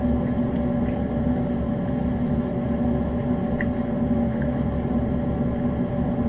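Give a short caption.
Steady machine hum with two even tones, under faint small wet clicks of a cat licking and chewing wet food.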